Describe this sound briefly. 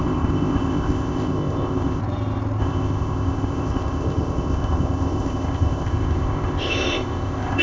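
Motorcycle engine running steadily at low road speed.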